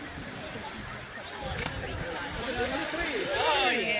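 People talking in the background, with a louder, higher voice near the end, over a low irregular rumble.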